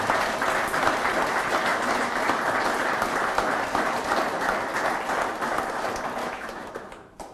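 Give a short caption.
Audience applauding.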